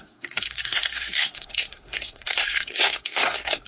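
A trading-card pack wrapper being torn open and crinkled by hand. It comes as a run of irregular crackling rips, loudest a little past the middle.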